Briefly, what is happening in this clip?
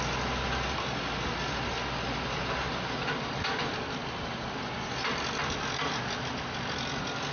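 Dump truck's engine running steadily, with a few sharp knocks.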